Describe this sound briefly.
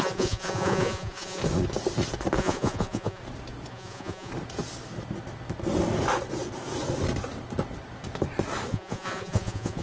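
Sheet of thick coloured drawing paper being folded and creased by hand: irregular rustling and crackling as the paper is lifted and bent, and scraping as fingers press and run along the folds against the table.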